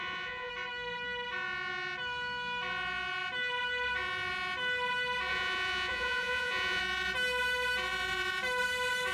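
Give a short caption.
Fire engine's two-tone siren alternating between a high and a low note, growing steadily louder as the truck approaches.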